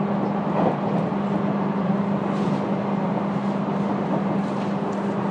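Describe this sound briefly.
Running sound inside a JR Kyushu 811 series 100-subseries motor car between stations, with the steady hum of its thyristor phase-controlled traction equipment and motors.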